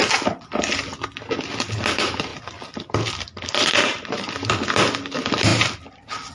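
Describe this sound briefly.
Clear packing tape being pulled off and black bubble-wrap plastic crinkling and tearing as a parcel is unwrapped by hand. It comes in irregular bursts.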